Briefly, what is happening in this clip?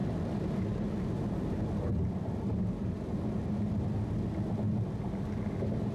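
Steady low rumble of a car driving at speed on a rain-wet freeway, road and engine noise heard from inside the cabin.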